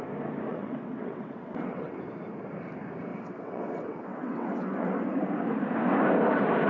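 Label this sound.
jet aircraft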